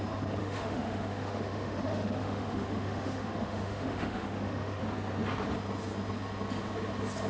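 Bakery dough-kneading machine running steadily: its electric motor hums while the mixing arm churns a batch of shaggy bread dough in a steel bowl.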